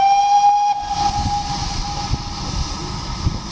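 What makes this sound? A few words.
steam whistle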